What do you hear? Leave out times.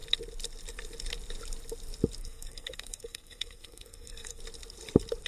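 Underwater sound picked up through an action camera's waterproof housing: muffled water noise with many scattered sharp clicks and crackles and a faint steady hum.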